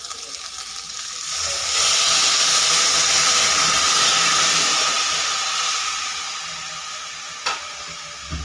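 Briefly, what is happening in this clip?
Sevai (vermicelli) frying in a metal kadai while a metal spatula stirs it, with a light sizzle and a few sharp clinks of the spatula against the pan.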